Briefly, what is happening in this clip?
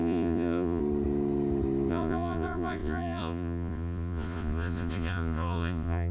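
Side-by-side UTV engine running at low speed as the vehicle crawls over a rough trail, its pitch rising and falling with the throttle several times.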